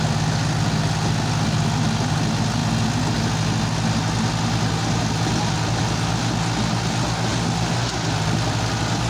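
Diesel engines of two tractors, a Swaraj 855 FE and a Powertrac Euro 50, running hard at a steady pitch while they pull against each other under heavy load, their rear wheels spinning in sand.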